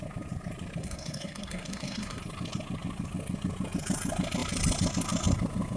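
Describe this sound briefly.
KAI CC-class diesel-electric locomotive hauling a passenger train under full throttle, its engine throbbing steadily and growing louder as it runs past.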